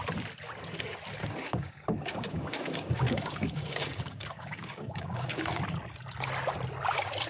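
Sea water splashing and streaming along the hull and outrigger of a wooden outrigger boat, with scattered crackling splashes. A steady low engine hum runs beneath.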